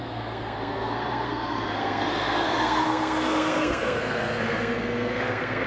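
Ferrari 296 GTB's twin-turbo V6 running at low revs as the car drives slowly past. It gets louder toward the middle, and the engine note changes abruptly with a short low knock about four seconds in.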